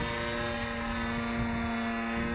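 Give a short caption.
DLE 20cc single-cylinder two-stroke gasoline engine of a radio-controlled scale model plane flying overhead.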